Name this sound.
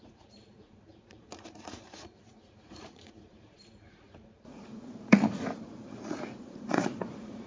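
bread knife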